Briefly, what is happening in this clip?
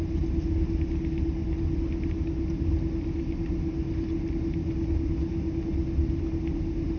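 Airliner cabin noise while taxiing after landing.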